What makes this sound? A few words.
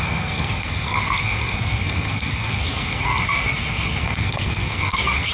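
frogs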